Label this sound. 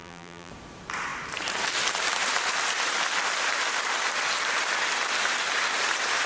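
applause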